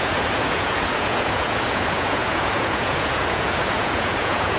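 River water rushing over rapids: a steady, even rush of flowing water.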